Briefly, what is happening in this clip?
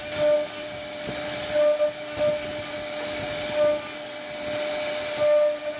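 CNC router spindle running with a steady high whine while its router bit carves a relief pattern into a wooden panel. The hiss of cutting rises and falls again and again as the bit moves through the wood.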